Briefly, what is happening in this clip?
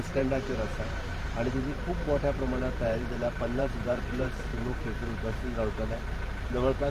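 A man talking continuously over the steady low hum of an idling car.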